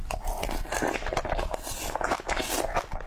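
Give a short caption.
Close-miked chewing of passion fruit pulp, the seeds crunching in quick, crackly clicks.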